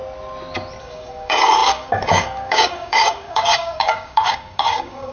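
Kitchen knife scraping and tapping chopped herbs off a bamboo cutting board into a stainless steel mixing bowl. About a second in, a quick run of sharp clinks and scrapes starts, each followed by a brief metallic ring.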